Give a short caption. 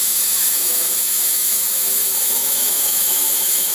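Cutting torch of a CNC pipe cutting machine cutting through a steel pipe: a loud, steady hiss, with a steady hum and several lower steady tones underneath.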